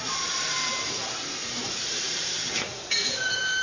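Plasma cutting torch on a CNC plasma tube notching machine cutting through metal tube: a loud, steady hiss. A steady high tone joins it about three seconds in.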